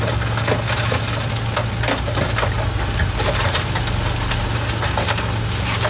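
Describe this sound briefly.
A dump truck's diesel engine runs steadily while it tips a load of rock.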